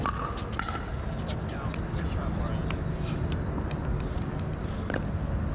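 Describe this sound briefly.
Pickleball paddles striking the hard plastic ball during a doubles rally.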